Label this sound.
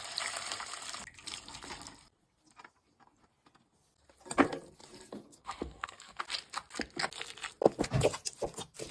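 stew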